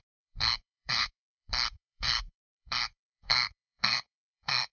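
Corncrake (Crex crex) giving its harsh 'crex crex' call: a short rasp repeated about twice a second, with silence between.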